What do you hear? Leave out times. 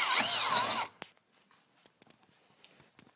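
Power drill boring through masking tape into the deck of a Resolute racing shell, opening small pilot holes out to a larger size.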